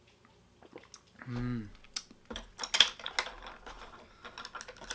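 A short, falling vocal sound after a sip of drink, then a run of light clinks and clicks as a glass is set down and chopsticks knock against the dishes on the tray.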